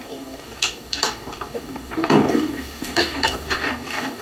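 Metal cutlery clinking and scraping against ceramic plates at a meal, a handful of short sharp clicks, with a heavier knock a little over two seconds in.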